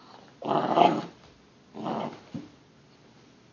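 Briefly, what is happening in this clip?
Great Dane puppy play-growling in about five short, rough bursts while tugging at a toy.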